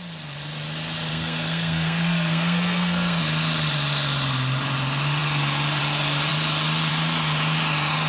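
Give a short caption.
John Deere Super Farm pulling tractor's turbocharged diesel engine running flat out under load as it drags the sled, its pitch wavering steadily.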